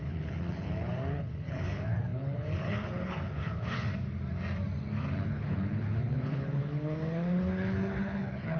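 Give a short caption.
Several demolition derby cars' engines revving up and down at once, their pitches rising and falling over one another.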